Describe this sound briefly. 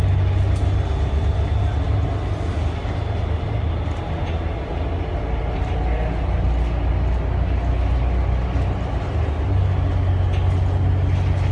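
Interior noise of a Volvo B8RLE city bus under way: its Volvo D8K six-cylinder diesel and ZF EcoLife automatic drivetrain give a steady low drone, heard inside the cabin near the rear.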